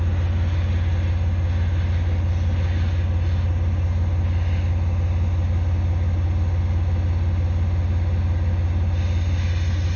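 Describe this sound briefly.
An engine idling steadily with a deep, even hum.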